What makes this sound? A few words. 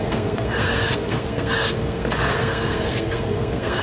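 charcoal on paper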